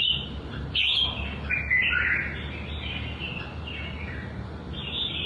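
Caged red-whiskered bulbul singing a few short phrases, the loudest about half a second in.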